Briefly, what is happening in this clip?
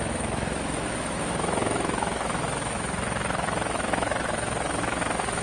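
Multirotor camera drone's propellers buzzing steadily in flight, a continuous whir with a thin high whine over a low hum.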